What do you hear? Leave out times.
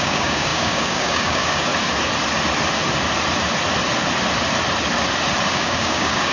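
Small mountain waterfall pouring down a rocky chute into a plunge pool, a steady, unbroken rush of falling water.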